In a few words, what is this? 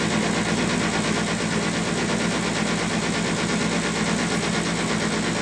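boat engine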